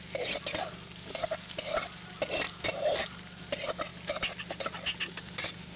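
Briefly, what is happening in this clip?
Sliced onion, ginger and garlic sizzling in hot coconut oil in a metal pot, stirred with a metal spoon that scrapes and clinks against the pot many times.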